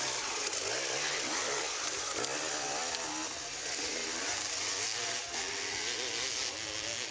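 Dirt bike engines revving hard as they race past, the pitch repeatedly climbing and dropping, over a steady hiss.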